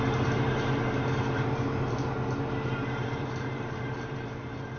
This is the biggest dump of Belgium. Recording of an elevated tube doing strange noises.
Mont-Saint-Guibert, Belgium